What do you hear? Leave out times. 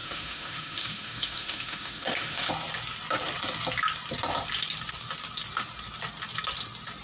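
Hot oil sizzling and crackling with sharp pops as browned breaded chicken pieces finish deep-frying and are lifted out.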